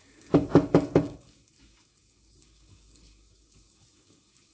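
A spatula knocks four times in quick succession against a nonstick frying pan, each knock ringing briefly. After the knocks, diced potatoes sizzle faintly in oil.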